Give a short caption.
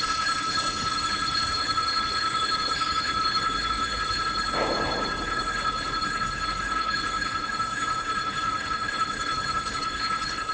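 Russian level-crossing warning bell ringing continuously while the crossing is closed, a steady electric ringing that holds unbroken throughout.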